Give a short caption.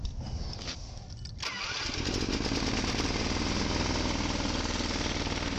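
A cold Briggs & Stratton 6 hp vertical-shaft engine is cranked by its electric starter with a low, pulsing rumble.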